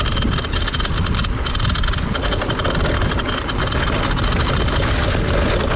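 Loud, steady wind buffeting on the microphone over the dense rattle and crunch of a mountain bike rolling over a rough trail.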